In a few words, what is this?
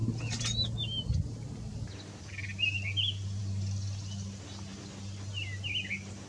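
bee-eater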